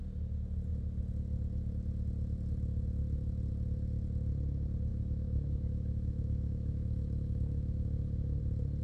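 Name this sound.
car engine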